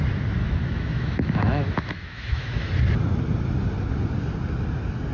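Steady rush of surf and wind on a phone microphone at a beach, opening with a short laugh. A few sharp clicks come about one and a half seconds in.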